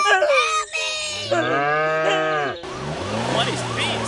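Short high-pitched cries from a voice, then one long bleat from a farm animal, with a wailing siren starting near the end.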